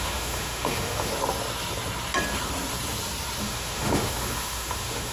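Green beans and browned beef sizzling in a pot as a wooden spoon tosses them, with a few light knocks and scrapes of the spoon against the pot, the sharpest about two seconds in.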